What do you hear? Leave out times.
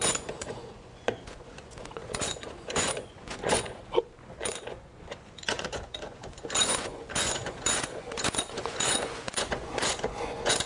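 Ratchet wrench clicking in quick runs, stopping and starting, as a nut is tightened down on a battery terminal.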